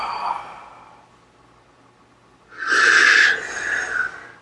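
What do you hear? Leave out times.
A man's deep, audible breaths during a rib-cage breathing exercise, hands pressing on the lower ribs as the chest expands and compresses.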